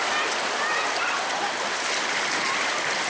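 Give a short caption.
Steady rushing and sloshing of floodwater in a flooded street.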